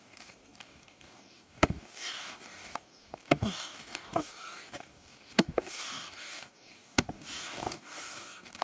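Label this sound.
axe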